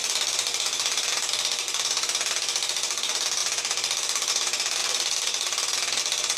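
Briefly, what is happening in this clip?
Hand-cranked World War II era bomb hoist clicking rapidly and steadily as it is wound to lift a portable generator on its chain.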